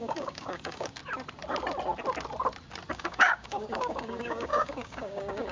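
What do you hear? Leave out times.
A flock of chickens and roosters clucking continuously while feeding, with many short sharp clicks of beaks pecking grain from a trough.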